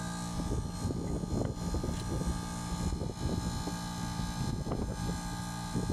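Split air conditioner outdoor unit running with a steady mechanical hum.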